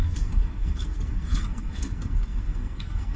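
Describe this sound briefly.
Scattered light metallic clinks and taps as the Coleman 533 stove's steel burner parts are handled and fitted back onto the burner.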